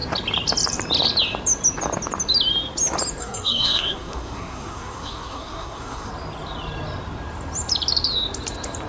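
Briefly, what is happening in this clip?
Small songbirds singing and calling outdoors.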